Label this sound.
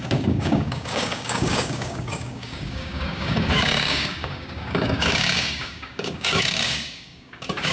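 impact wrench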